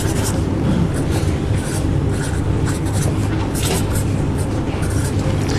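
Pen writing on paper: a run of faint, short scratchy strokes.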